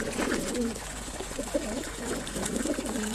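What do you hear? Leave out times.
Racing pigeons cooing continuously in crowded transport crates.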